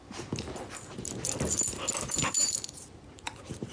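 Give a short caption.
A Shih Tzu puppy and a pit bull play-wrestling: play growls in irregular bursts.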